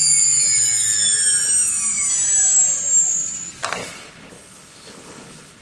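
CNC router spindle whining as it spins down, its several tones gliding steadily lower over about four seconds, followed by a single sharp click.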